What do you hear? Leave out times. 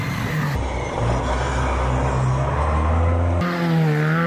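Rally car engines revving hard through hairpin bends, the pitch climbing and dropping sharply with each gear change and lift off the throttle. Several short passes follow one another, the sound changing abruptly between them.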